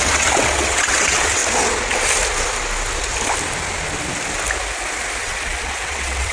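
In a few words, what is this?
swimmer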